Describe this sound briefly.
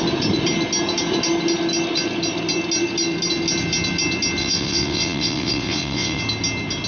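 Loaded rock train's freight cars rolling by on jointed track: a continuous clatter and rumble with a thin steady high squeal over it, slowly getting quieter.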